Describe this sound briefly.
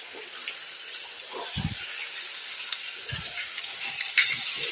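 Chicken pieces deep-frying in hot cooking oil in a steel wok: a steady sizzle with crackling, and a few dull knocks from a spatula stirring them.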